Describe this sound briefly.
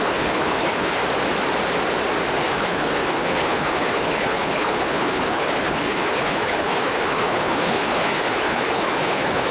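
Steady rush of whitewater pouring over boulders in a Class V river rapid, an even hiss-like roar with no breaks.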